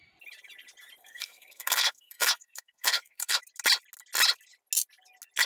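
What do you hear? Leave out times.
Handheld power driver running in short, sharp bursts, about a dozen in quick succession, as it spins out the bolts holding a transmission valve body.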